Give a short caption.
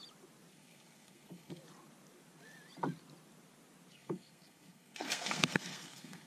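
Water slapping and splashing against a fishing kayak, with scattered small knocks.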